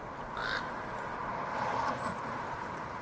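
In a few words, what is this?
bird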